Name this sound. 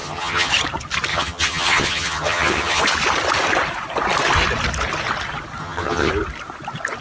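wading water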